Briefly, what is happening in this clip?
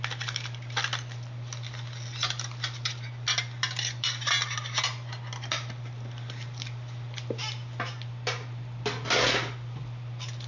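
Irregular clicks, taps and crinkles of a Pokémon trading-card tin's contents (coin and booster packs) being handled and taken out.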